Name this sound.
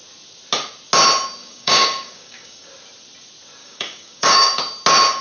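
hammer and punch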